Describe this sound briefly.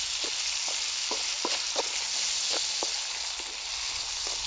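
Strips of catfish and bell peppers frying in a wok over campfire coals: a steady sizzle.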